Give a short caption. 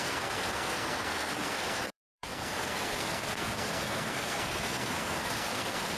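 Heavy rain pelting a corrugated sheet roof, a dense steady hiss of drops.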